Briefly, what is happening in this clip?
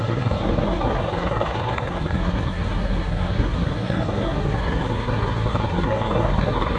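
Firefighting helicopter hovering low with its water bucket slung beneath, rotor and turbine running steadily.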